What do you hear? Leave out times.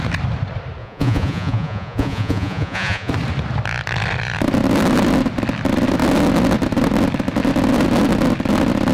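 Fireworks: aerial shells bursting with separate loud bangs.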